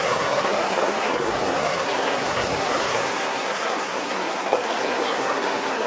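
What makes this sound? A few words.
bamboo rustling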